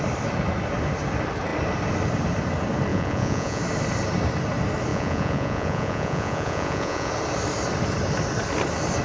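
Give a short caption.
Segway Ninebot Max G2 electric kick scooter riding along a paved trail: a steady low rumble from the tyres and moving air, with a faint thin whine above it.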